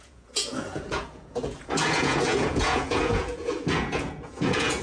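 Metal pots and pans clattering and knocking against each other as a roasting pan is dug out of a lower kitchen cabinet. There are a few single knocks, then a busy stretch of rattling from about two seconds in, then more knocks near the end.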